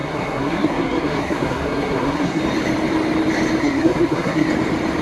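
Airbus A330 jet engines running at taxi power, a steady drone with a constant low hum.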